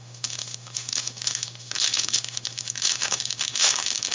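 Foil wrapper of a football trading-card pack being torn open and crinkled. The sparse crackles become a dense run of rips about two seconds in, loudest near the end.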